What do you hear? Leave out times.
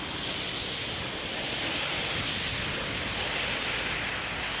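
A car driving through slush on a snow-covered road, its tyres giving a steady hiss, mixed with wind noise on the microphone.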